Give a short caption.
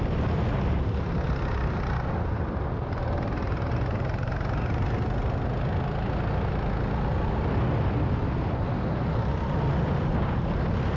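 Go-kart's small petrol engine running at speed, heard from on board, its note rising and falling as the kart accelerates and eases off through the corners.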